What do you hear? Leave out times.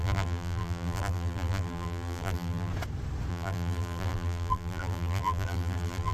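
Backhoe engine running steadily at working speed while the boom and bucket dig and swing, with short faint chirps and clinks scattered through and a few brief knocks.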